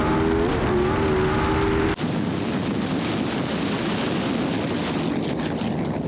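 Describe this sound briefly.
Sportbike inline-four engines at hard acceleration.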